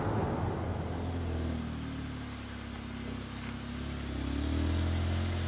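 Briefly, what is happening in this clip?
Car engine heard from inside the cabin, pulling up through the gears.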